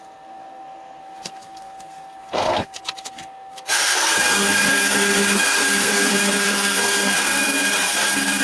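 X-Carve CNC router's spindle switches on about three and a half seconds in and runs steadily at high speed, while the stepper motors sound in short notes that change pitch as they move a V-bit engraving an aluminum dog tag. Before that there is only a faint steady hum and a brief rustling noise.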